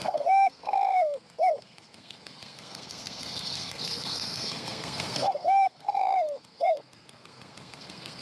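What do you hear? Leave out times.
Spotted doves cooing.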